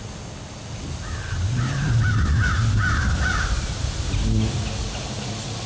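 Wind rumbling on the microphone, with a bird calling several times in quick succession from about one to three and a half seconds in.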